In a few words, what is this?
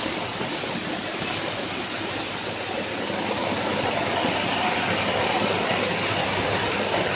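coffee huller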